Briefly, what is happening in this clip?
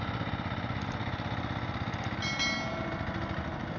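Kubota walk-behind hand tractor's single-cylinder diesel engine running steadily under load while its cage wheels work through flooded paddy mud.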